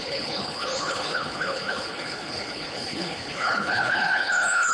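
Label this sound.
rooster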